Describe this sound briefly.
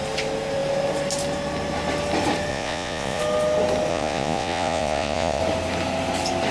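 JR Central 313 series 1100 subseries electric train running, heard inside the car. The traction motor whine rises slowly in pitch as the train gains speed.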